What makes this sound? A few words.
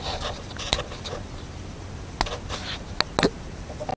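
camera handling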